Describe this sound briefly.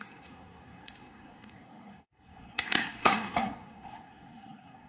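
Kitchen handling noise: scattered light clicks.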